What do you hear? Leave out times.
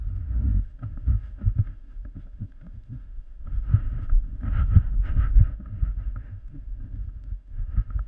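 Wind buffeting the microphone of a pole-mounted action camera as a heavy, gusting rumble, over the hiss of a board sliding through deep powder snow.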